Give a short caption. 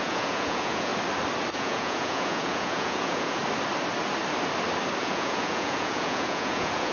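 Upper Whiskeytown Falls, a tiered cascade over rock ledges, rushing steadily: an even, unbroken noise of falling water.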